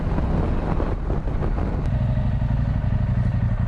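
Husqvarna Norden 901's parallel-twin engine running on the move. The note settles into a steady, even drone about halfway through.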